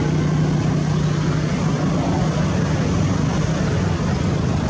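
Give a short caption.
Steady motor-vehicle noise: a low engine hum under a wide hiss like traffic.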